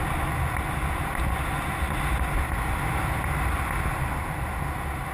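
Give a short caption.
Wind rushing over a camera microphone on a hang glider in flight under tow: a steady low rumble of airflow, with a few short light clicks scattered through it.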